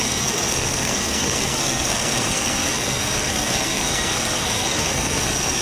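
Cabin noise of a C-17 Globemaster in flight: its four turbofan engines running and air rushing past the open paratroop door, heard from inside the cargo hold as a steady, even roar with a constant high whine over it.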